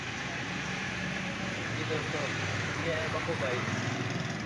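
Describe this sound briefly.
An engine idling steadily, a low even hum, with faint voices talking over it.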